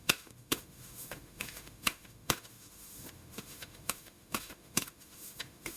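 A deck of large oracle cards shuffled by hand: a run of short, sharp card snaps, roughly two a second and unevenly spaced, with soft sliding of cards between them.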